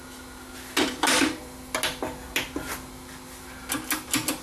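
Scattered clicks and knocks from handling the cassette deck, the loudest a little over a second in, with a cluster of lighter clicks near the end, over a faint steady hum.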